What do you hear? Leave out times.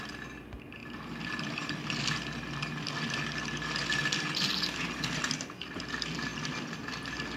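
Small die-cast toy trains rolling and clinking as they are pushed by hand along a hard countertop, the noise rising and falling unevenly.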